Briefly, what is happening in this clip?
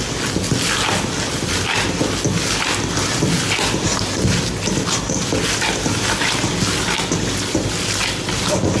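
Hands kneading and squeezing raw minced beef mixed with chopped herbs and onion in a bowl: a run of small irregular squishes and taps.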